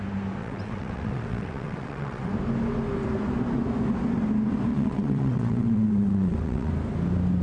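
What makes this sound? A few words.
car exhaust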